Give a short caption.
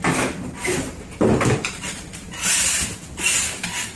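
Dog nosing and pawing at an upturned cardboard cereal box on a vinyl floor.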